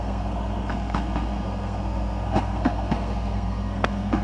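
Core-drilling rig's engine running at a steady low hum, with a handful of short sharp clicks and knocks scattered through.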